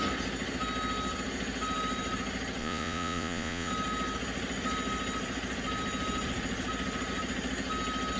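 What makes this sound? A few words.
truck backup alarm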